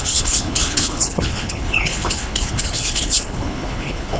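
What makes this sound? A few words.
paintbrush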